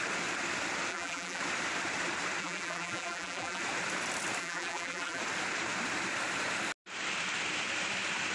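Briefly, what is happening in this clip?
Forest stream flowing, a steady rush of water. It is broken by four brief dropouts.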